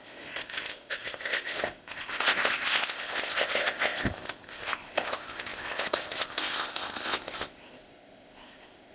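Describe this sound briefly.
Packing paper and plastic bags crinkling and rustling as a shipping box is unpacked by hand, in several bursts.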